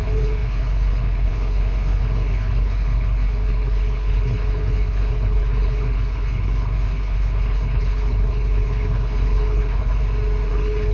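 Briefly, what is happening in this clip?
Excavator's diesel engine running steadily, heard from inside its cab.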